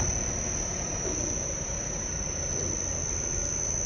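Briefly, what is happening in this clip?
Wind buffeting the microphone, with scattered clicks.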